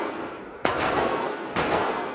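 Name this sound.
gunshot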